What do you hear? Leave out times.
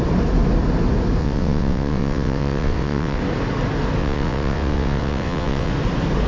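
Automatic tunnel car wash in its rinse stage, heard from inside the car's cabin.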